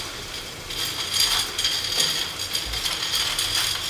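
Dry pasta tipped from a bowl into a saucepan of boiling water, the pieces rattling and clattering in irregularly over a steady hiss from the pans on the gas hob.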